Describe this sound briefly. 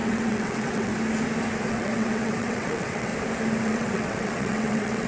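Cooling fans of a General Electric SG 200 kVA UPS running steadily, a rushing air noise with an even electrical hum underneath.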